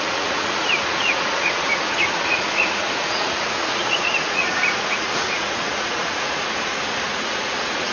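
Tropical forest ambience by a shallow stream: a steady wash of noise, with a bird's short high chirps, several in a row, in the first half.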